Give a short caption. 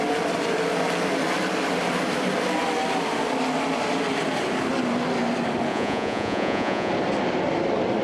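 A field of winged sprint cars racing, their V8 engines at high revs in a continuous loud drone, the engine notes wavering up and down as the cars pass and go through the turns.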